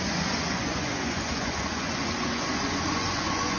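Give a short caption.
A vehicle engine running steadily amid background noise, its pitch drifting slowly up and down.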